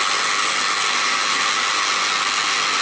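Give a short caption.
Yaesu G-450C antenna rotator's motor and gear train whirring steadily as the rotator turns under power.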